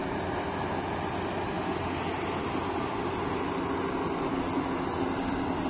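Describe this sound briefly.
Yanmar YH700 combine harvester running steadily as its unloading auger discharges threshed paddy through the spout.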